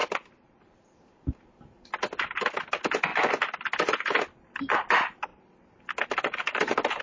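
Fast typing on a computer keyboard: runs of quick key clicks in bursts, with a pause of about a second and a half near the start.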